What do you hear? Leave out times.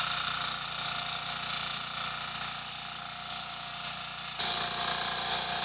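Walk-behind two-wheel tractor with a front rotary mower deck running steadily under load while mowing tall weeds and grass.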